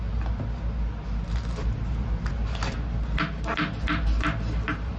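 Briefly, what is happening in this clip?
Kitchen knife chopping vegetables on a bamboo cutting board: a run of sharp, irregular knocks.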